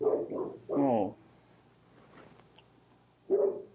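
A man's muffled, closed-mouth 'mmm' sounds while chewing a mouthful of burger: two short ones, a longer one about a second in, and another near the end.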